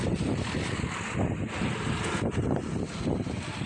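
Wind buffeting the microphone on a moving open vehicle, a loud, constantly fluttering rumble mixed with road and vehicle noise.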